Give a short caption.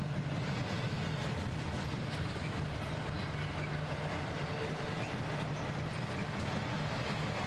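Double-stack intermodal freight train's container well cars rolling past: a loud, steady rumble of steel wheels on rail.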